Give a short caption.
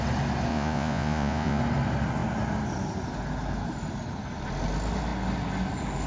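Heavy diesel construction equipment running continuously under working load, its engine note rising and falling.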